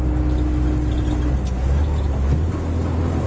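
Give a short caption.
Van engine and tyre noise heard from inside the cabin while driving, a steady low drone.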